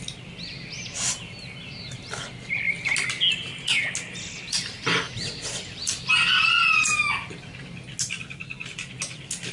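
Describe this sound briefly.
Birds chirping in the background.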